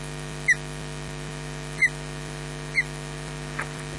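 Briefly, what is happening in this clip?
Steady electrical hum with several fixed tones, as on a nest webcam's audio line.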